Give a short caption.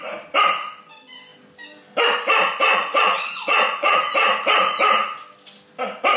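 Young chow chow, eight months old, barking at a bulldog over his bone.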